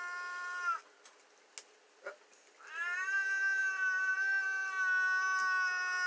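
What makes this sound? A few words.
dog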